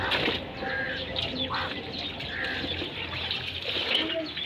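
Hand-washing laundry: a hose runs water into a basin while a wet garment is lifted, dipped and sloshed in it, with two sharp splashes near the end.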